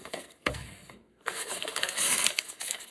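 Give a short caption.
Cardboard shipping box being pulled and torn open by hand.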